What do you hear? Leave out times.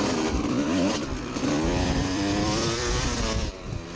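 1992 Kawasaki KX250 two-stroke single-cylinder dirt bike engine under riding load, revving up and down as the throttle is worked.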